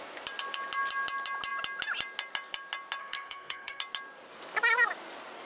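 Ratchet wrench clicking fast and evenly, about six clicks a second with a light ringing, for about three and a half seconds as it turns the bolt on the bucket link pin; then a short cry that rises and falls, about four and a half seconds in.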